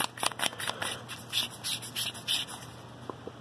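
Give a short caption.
Hands handling a Kdlitker E6 P60-style flashlight.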